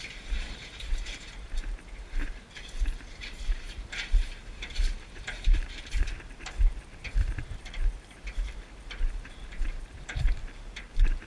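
Steady walking footsteps on a dirt and leaf trail with a canoe carried overhead, each step jolting the hull in a dull thump, about one and a half a second, with small knocks and rattles from the canoe and yoke in between.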